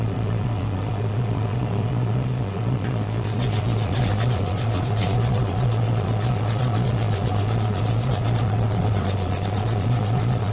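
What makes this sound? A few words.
colored pencil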